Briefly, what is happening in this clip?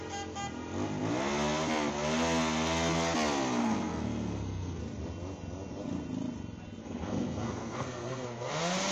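Motorcycle engines revving.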